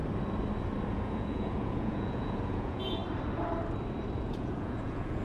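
Steady outdoor street noise: a continuous low rumble of traffic, with a brief high chirp about halfway through.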